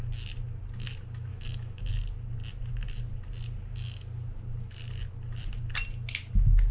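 Front drag knob of a Shimano Sustain 4000 spinning reel clicking as it is turned, giving a series of sharp clicks about two a second. A louder low bump comes near the end.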